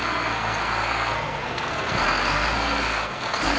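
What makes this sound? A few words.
truck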